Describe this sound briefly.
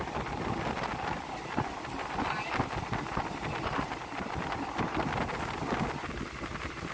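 Rumble and rattling of a ride in a moving vehicle, with wind buffeting the microphone.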